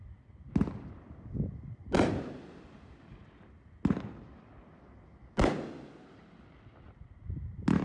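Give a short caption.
Cutting Edge Fireworks' 'No Replacements Found' aerial cake firing shell after shell.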